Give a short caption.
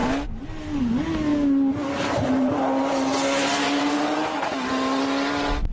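Single-seater racing car engines at high revs, several cars' runs cut together, the note climbing and dropping through gear changes.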